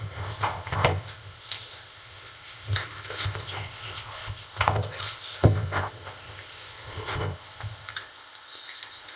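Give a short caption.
Irregular knocks, taps and rustles of a microphone being handled and clipped on.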